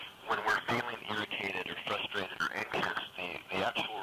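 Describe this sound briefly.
Continuous conversational speech from the interview, with a narrow, telephone-like sound that has nothing above the mid treble.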